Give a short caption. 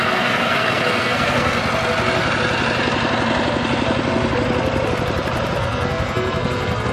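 Single-cylinder diesel engine of a two-wheel walking tractor chugging steadily as it pulls a trailer through deep mud.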